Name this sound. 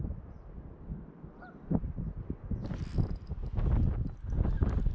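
wind noise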